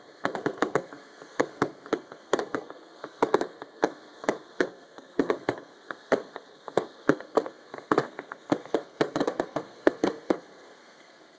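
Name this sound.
fireworks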